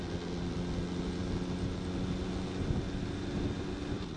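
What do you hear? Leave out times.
Suzuki Hayabusa's inline-four engine running steadily while cruising, heard close up from the fairing with wind and road noise.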